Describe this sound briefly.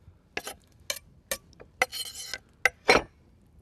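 Kitchen knife chopping on a wooden cutting board.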